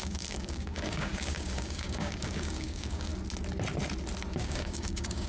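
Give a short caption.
Dyed gym chalk blocks and chalk reforms crushed and crumbled by hand: dense crunching, with many short, sharp cracks as pieces break and powder shifts.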